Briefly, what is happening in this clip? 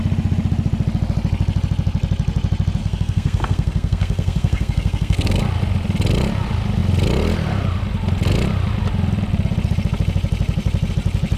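Yamaha Mio Sporty scooter's single-cylinder four-stroke engine running with the CVT cover off and the drive belt and pulleys exposed, idling with a steady rapid pulse.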